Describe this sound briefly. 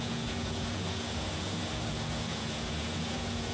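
Vertical wind tunnel for indoor skydiving running: its fans push a steady, loud rush of air with a constant hum.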